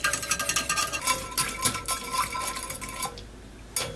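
A metal utensil stirring sauce in a stainless steel saucepan, with quick irregular clinks and scrapes against the pan and a faint ringing from the metal. The stirring stops a little before the end. It is the mixing-in of olive oil that keeps the sauce emulsified.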